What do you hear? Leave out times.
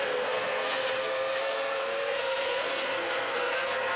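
Formula 500 speedway cars racing as a pack: several engines at racing revs blend into a steady drone whose pitch wavers slightly as they circle.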